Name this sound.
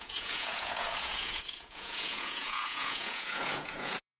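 chain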